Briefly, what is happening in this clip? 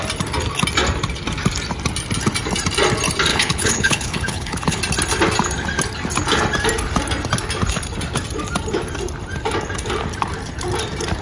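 Friesian horse's shod hooves clip-clopping on asphalt as it pulls a two-wheeled cart along the road.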